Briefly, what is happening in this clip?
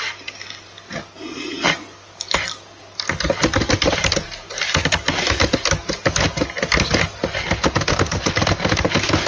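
Typing on a computer keyboard.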